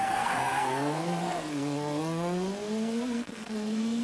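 Renault Clio Maxi Kit Car rally car's four-cylinder engine at high revs on a stage. Its pitch drops sharply just after the start as the driver lifts off, then climbs again through a gear change, with a brief dip about three seconds in.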